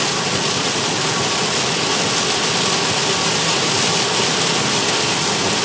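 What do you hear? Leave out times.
Steady road noise from a car driving through heavy rain on a wet motorway, heard from inside the cabin: the hiss of tyres on standing water and rain on the car, over a low engine hum.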